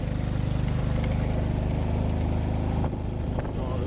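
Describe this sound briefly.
Motorcycle engine running steadily while riding along a road.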